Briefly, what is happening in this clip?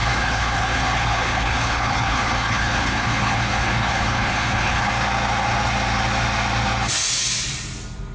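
An electric vacuum motor running steadily with a hum and whine.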